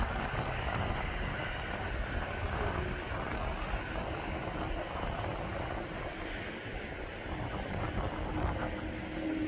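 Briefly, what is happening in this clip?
Boeing 777-200LR's twin GE90 turbofans at takeoff thrust.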